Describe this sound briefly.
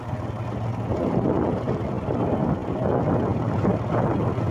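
Motorcycle engine running steadily while riding.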